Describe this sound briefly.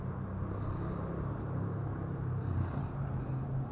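Newport 62 lb-thrust electric trolling motor running with a steady low hum.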